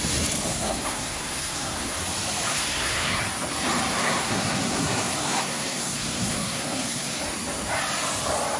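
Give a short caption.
Pressure washer jet rinsing a car's alloy wheel, tyre and wheel arch.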